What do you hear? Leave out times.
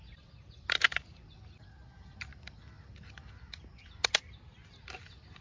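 Hands handling a plastic toy tractor, its remote control and a cardboard box: scattered sharp plastic clicks, taps and short rustles, over a low steady background rumble.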